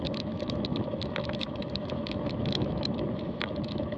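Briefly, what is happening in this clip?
Mountain bike rolling over a rutted dirt-and-gravel track, heard from a camera riding on the bike: steady tyre rumble with a low hum, broken by frequent sharp clicks and rattles as the bike jolts over stones and ruts.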